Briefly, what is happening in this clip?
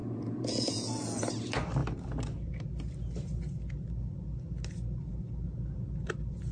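Light clicks and taps from small tools and an iPhone 6's frame and screen being handled during reassembly.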